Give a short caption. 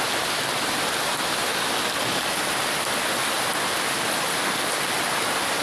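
Steady rain falling on tree leaves and foliage, a dense, even patter throughout.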